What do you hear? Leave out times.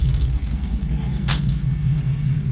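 A steady low hum throughout.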